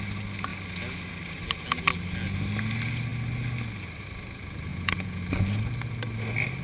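Jeep Grand Cherokee WJ's engine under load as the SUV crawls up out of a rutted ditch. The engine note rises, falls back about three and a half seconds in, then rises again about five and a half seconds in. A few sharp clicks are heard along with it.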